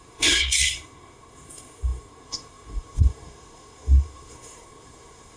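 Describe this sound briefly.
Steel cooking pan being handled and lifted off a gas stove's grate.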